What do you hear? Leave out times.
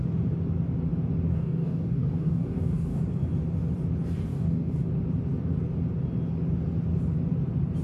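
A steady low hum.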